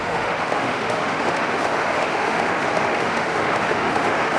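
Members of parliament applauding: dense, steady clapping.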